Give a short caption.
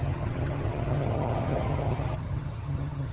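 Steady low rumble of a car running, heard from inside the cabin.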